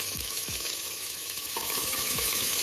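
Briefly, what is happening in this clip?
Chopped onions sizzling in hot mustard oil in a steel pressure cooker, with a steady hiss, while a metal ladle stirs them.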